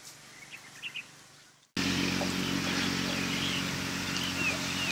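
Small birds chirping outdoors: a few faint chirps at first, then, from an abrupt jump in the background about two seconds in, a steady low hum with more chirps over it.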